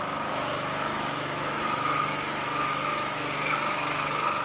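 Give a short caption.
Old scroll saw running steadily, its pinless blade cutting through MDF with a fast, even rhythm from the blade's strokes.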